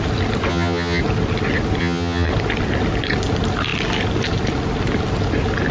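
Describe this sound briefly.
A person chewing hotteok, a sweet Korean filled pancake.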